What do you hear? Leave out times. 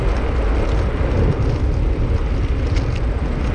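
Steady wind rumble on a bicycle-mounted GoPro Hero8's microphone, mixed with passing road traffic and many small knocks from the bike jolting over the road.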